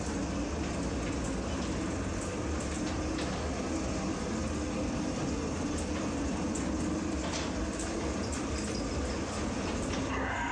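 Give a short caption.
Ghost-train car rolling along its track: a steady, loud, low rumble with scattered clicks and knocks.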